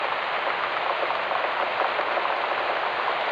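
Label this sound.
rain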